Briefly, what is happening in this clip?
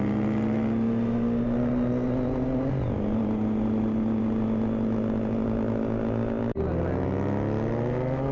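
Motorcycle engine heard from the rider's seat, its pitch rising and falling through gear changes.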